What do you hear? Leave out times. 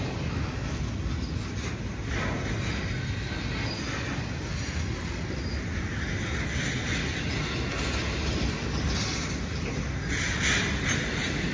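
Freight train rolling past on the tracks, a steady rumble of wheels and railcars.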